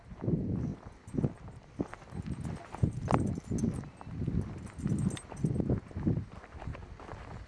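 Footsteps of a person walking on sandy desert ground, a steady run of low thuds about one to two a second.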